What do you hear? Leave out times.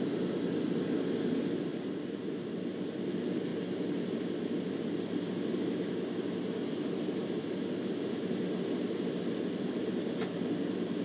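Van's RV-12 light aircraft's Rotax 912 four-cylinder engine and propeller running steadily in flight, heard from inside the cockpit.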